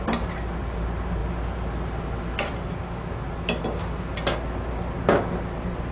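Metal serving utensil clinking against a glass bowl and plates while fries are dished out: a handful of separate sharp clinks spread over several seconds.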